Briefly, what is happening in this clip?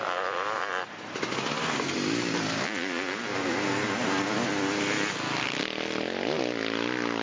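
Sidecarcross outfits' motorcycle engines racing on a dirt track, revving hard with the pitch rising and falling again and again as outfits accelerate, shift and pass by, several machines overlapping.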